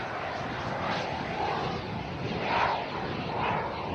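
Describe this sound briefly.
The twin JetCat P200 turbojets of a Colomban Cri-Cri jet flying past.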